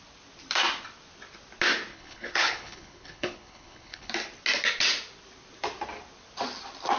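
Plastic back cover of a Mlais M9 Plus smartphone being pried off its clips, giving a series of sharp plastic clicks and snaps at uneven gaps, several in quick succession about four and a half seconds in.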